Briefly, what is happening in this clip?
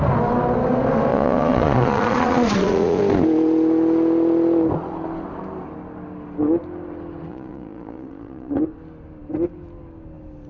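Ferrari 488 GTB's twin-turbo V8 on an aftermarket Capristo exhaust, making two full-throttle acceleration runs and flybys. Each time the engine note climbs steadily.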